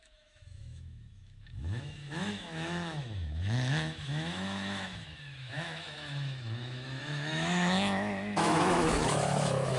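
A rally car's engine approaching and revving hard, its pitch rising and falling sharply with throttle and gear changes. About eight and a half seconds in it cuts abruptly to another rally car running at high revs.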